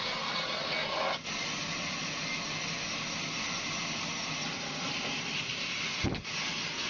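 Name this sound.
band saw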